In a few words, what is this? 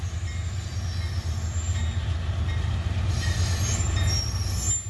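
freight train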